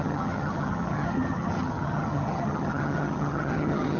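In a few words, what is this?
goose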